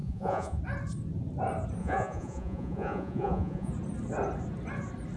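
Dogs barking over and over, short barks about every half second and often in pairs: alarm barking at a hot air balloon flying low overhead. A steady low rumble sits underneath.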